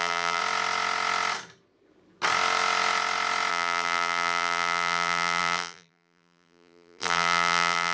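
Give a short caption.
Bosch PAG12V cordless air pump's compressor running in bursts as its trigger is pulled and released: two short blips.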